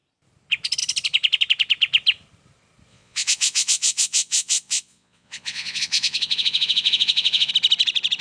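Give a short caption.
Songs of two bulbuls, the kapas tembak and the cucak jenggot (grey-cheeked bulbul), in clear phrases of rapidly repeated notes separated by short pauses.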